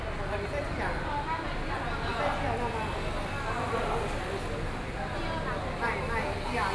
From the train station platform through the underground, Towards the station exit, Taxi drivers are recruiting people aboard, Sony PCM D50 + Soundman OKM II